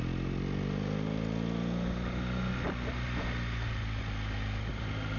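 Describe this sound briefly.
BMW GS boxer-twin motorcycle engine under way, revving up in repeated rising sweeps as it accelerates out of bends and falling back as the throttle closes.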